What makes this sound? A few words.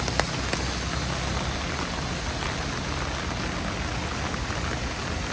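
rain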